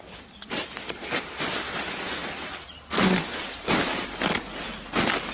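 Rustling and crackling of a pile of freshly pulled Japanese knotweed stems and leaves being stirred and pressed down by hand, in a string of short bursts that grow louder in the second half.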